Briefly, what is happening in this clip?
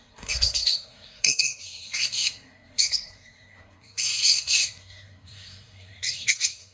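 Rosy-faced lovebirds chirping in short, shrill bursts, several birds calling over and over.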